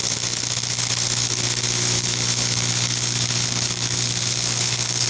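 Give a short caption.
A steady low electrical hum with a slight buzz to it, like mains hum, on an otherwise silent soundtrack.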